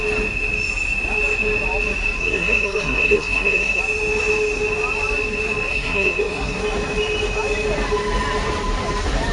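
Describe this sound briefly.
Steel wheels of a steam-hauled train squealing against the rails: a high steady squeal with a lower tone beneath it, breaking off briefly a few times, over the steady rumble of the cars rolling along the track.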